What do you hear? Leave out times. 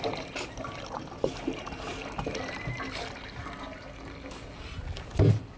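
Water pouring and trickling from a plastic jerrycan into a small road roller's water tank.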